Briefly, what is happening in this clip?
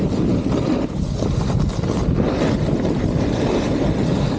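Wind noise on the microphone of a snowboarder riding a groomed piste, a steady low rumble, over the hiss of the snowboard's edge scraping the snow, which swells and fades with the turns.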